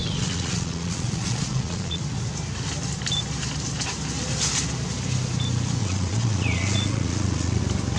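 Outdoor background with a steady low rumble, a few short high chirps, and two brief falling calls: one at the start and one about six and a half seconds in.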